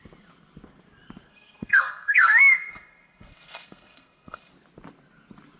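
Footsteps of a walker, about two a second, with a loud two-note bird squawk about two seconds in: the first note sweeps sharply down, the second hooks up and down.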